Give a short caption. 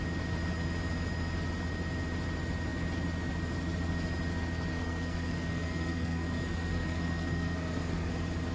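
Steady low engine drone with a constant thin high whine; no jet is heard passing.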